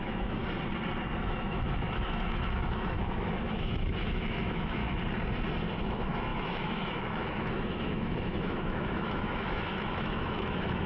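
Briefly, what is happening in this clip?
Steam rotary snowplow at work, its spinning blade wheel chewing through deep snow and throwing it clear while the steam locomotive behind pushes; a steady, unbroken mechanical running noise.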